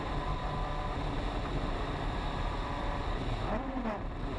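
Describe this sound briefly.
Racing prototype engine, the MG Lola EX257's turbocharged four-cylinder, heard from on board under race load.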